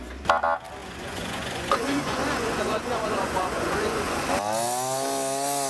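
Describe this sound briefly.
An ambulance siren.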